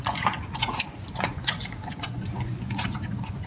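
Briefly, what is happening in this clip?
Doberman eating raw meat and egg from a stainless steel bowl: wet chewing and licking with irregular sharp clicks, over a steady low hum.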